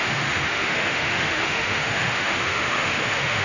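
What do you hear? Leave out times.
Steady rushing roar of a waterfall, an even hiss of falling water that holds at one level throughout.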